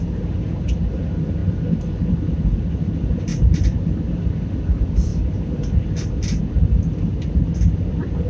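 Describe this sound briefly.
Airliner cabin noise on approach: a steady low rumble of engines and airflow, with scattered faint clicks over it.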